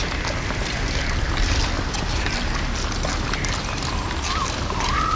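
Outdoor ambience: a steady low rumble of wind on the microphone with scattered light taps and knocks. Near the end comes a brief whistle-like tone that rises and then holds.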